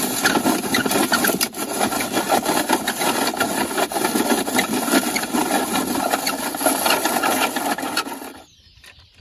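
Dry leaves and grass crackling and rustling steadily as the load shifts inside a toy garbage truck's hopper; the sound stops suddenly near the end.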